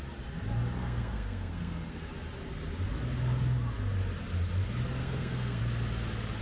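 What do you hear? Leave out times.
Passenger speedboat's engine running as the boat pulls away from the dock and gets under way, heard from inside the covered cabin.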